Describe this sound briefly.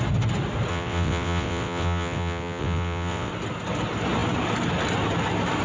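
Steady engine and road noise inside a moving vehicle's cabin.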